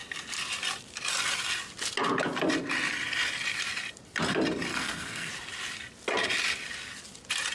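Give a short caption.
Steel shovel scraping and digging in crushed gravel, stones clinking and grating against the blade in repeated uneven strokes.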